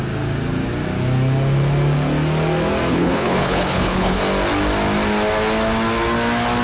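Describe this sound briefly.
Turbocharged Nissan SR20 2.2-litre stroker with a Garrett GTX3582R Gen II turbo making a dyno pull: it runs unevenly at low revs.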